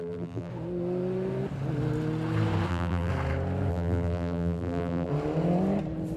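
Mitsubishi Lancer Evolution rally car's turbocharged four-cylinder engine driven hard, its note climbing and then dropping at each of several gear changes. About halfway through there is a rush of tyre and gravel noise as the car slides through a chicane.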